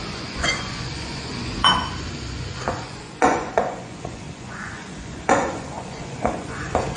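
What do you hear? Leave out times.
Hands kneading soft dough in a glass mixing bowl, with sharp clinks at irregular intervals as the fingers and rings knock against the glass.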